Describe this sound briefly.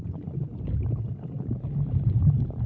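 Underwater sound picked up by a camera moving through shallow surge over seaweed-covered rock: a muffled low rumble of moving water.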